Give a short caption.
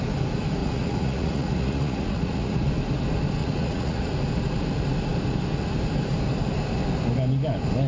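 Steady rush of air over the canopy of an ASH 25 sailplane on aerotow.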